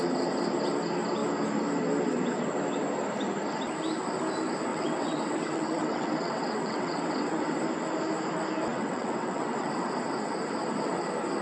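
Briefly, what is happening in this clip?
Insects trilling in a field ambience: rapid pulsed trills that come and go, with a constant thin high-pitched whine, over a steady background noise.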